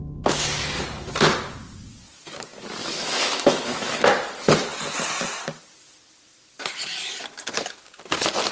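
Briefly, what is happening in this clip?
A cardboard Lego set box is opened and its plastic bags of bricks are pulled out with rustling and a loud crinkle.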